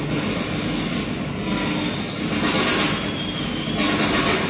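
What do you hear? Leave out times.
Rock drum kit in a live drum solo: fast, continuous drumming with cymbals crashing, heard as a dense wash on an audience bootleg recording.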